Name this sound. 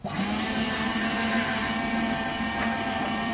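paper shredder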